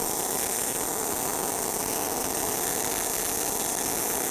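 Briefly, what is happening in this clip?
MIG welding arc running steadily on steel plate, fed by an Everlast Power i-MIG 253DPI welder in straight MIG mode, as a bead is laid along a lap joint.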